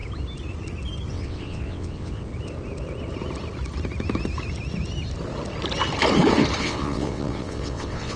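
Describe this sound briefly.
Water lapping and sloshing around a float tube.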